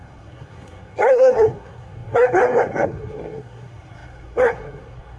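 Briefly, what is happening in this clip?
Dog barking in warning at a man approaching its handler.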